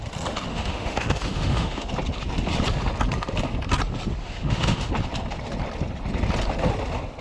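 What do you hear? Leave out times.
Mountain bike rolling fast down a rough dirt trail: tyres on loose dirt, with frequent knocks and rattles of the bike over bumps and a constant low rumble of wind on the microphone.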